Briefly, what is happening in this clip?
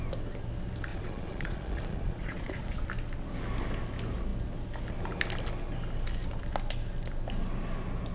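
Wooden spoon stirring a thick, chunky vegetable soup in a pot: faint wet squelching with scattered light clicks of the spoon, over a low steady hum.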